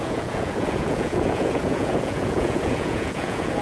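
Heavy wind noise on the microphone over a steady low rumble and the wash of choppy lake water, as from a boat under way.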